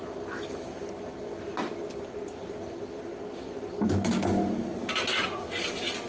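Metal spatula clinking and scraping against a metal kadai while stirring a thick curry: single sharp clinks at the start and about one and a half seconds in, then a run of clatters and scraping from about three and a half to six seconds in.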